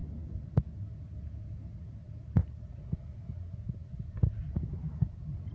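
Wind rumbling on an outdoor microphone, with about ten sharp clicks and taps scattered irregularly through it.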